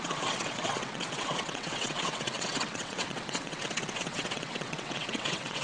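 Dry cookie mix being shaken out of a plastic bag into a plastic mixing bowl: a steady hiss of falling powder with many small crinkles and ticks from the handled bag.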